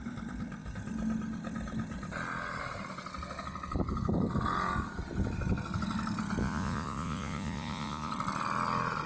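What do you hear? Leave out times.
Suzuki LT50 kids' quad's small two-stroke single-cylinder engine revving up and down as it is ridden through mud, its pitch rising and falling in repeated surges.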